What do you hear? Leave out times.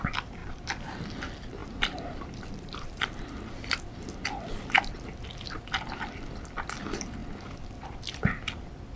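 Close-miked eating of raw beef bibimmyeon: wet chewing with many crisp crunches and clicks of biting.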